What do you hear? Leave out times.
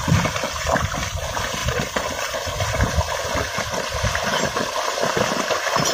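A pair of bullocks tramping through flooded paddy mud, their hooves squelching and splashing in irregular soft thuds as they drag a plough that the farmer rides, with water sloshing around it.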